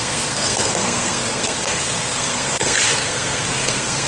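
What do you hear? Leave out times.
Handling of a sheet of woven carbon fiber cloth: a few scattered light ticks and rustles over a steady background hiss.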